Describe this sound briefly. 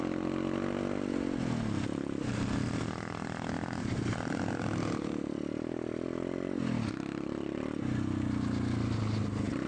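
125cc pit bike engine running under the rider, revving up and easing off several times as the bike rides over grass and pavement.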